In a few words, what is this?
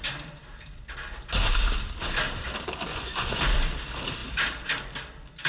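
car crash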